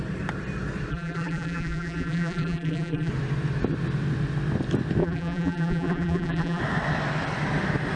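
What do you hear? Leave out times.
Pickup trucks driving slowly past one after another, their engines and exhausts giving a steady low rumble.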